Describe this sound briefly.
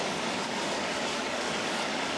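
Long freight train of tank wagons rolling past, the steady noise of its wheels on the rails.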